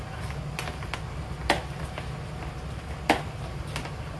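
Metal spoon clicking against a ceramic plate a few times as cubes of fried tofu are pushed off it into a plastic bowl.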